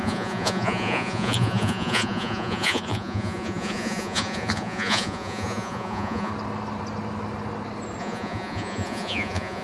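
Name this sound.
ambient hum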